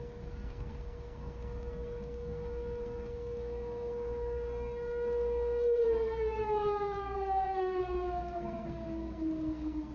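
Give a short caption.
Outdoor tornado warning siren sounding a steady tone that slowly grows louder.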